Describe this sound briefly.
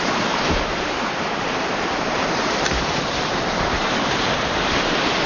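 Steady rush of whitewater rapids on a swollen creek, heard from a kayak running through them, with a few brief knocks.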